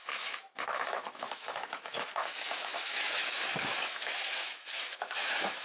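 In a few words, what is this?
plastic bag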